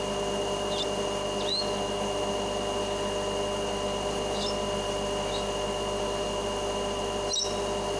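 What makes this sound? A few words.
parrot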